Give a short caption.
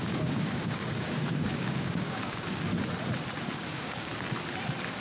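Wind buffeting the microphone in irregular low gusts over a steady outdoor hiss.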